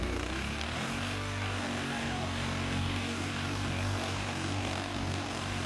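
Yamaha Rhino side-by-side's engine running hard as the machine pushes through deep mud. The revs rise about a second in and then hold steady at the higher pitch.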